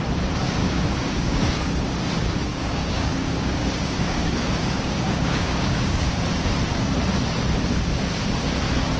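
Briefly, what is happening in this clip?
Wind buffeting the microphone and water rushing and splashing along the hull of a fast-moving motor boat, over a steady low engine drone.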